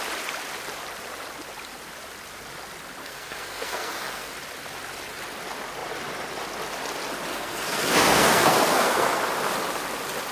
Rue du Port Goret, Tréveneuc, France - AMB EXT JOUR vagues plage galets
Ambiance de vagues s'échouant sur une plage de galets. Enregistré avec un couple ORTF de Sennheiser MKH40 coiffés de Rycote Baby Ball Windjammer et une Sound Devices MixPre3.
21 April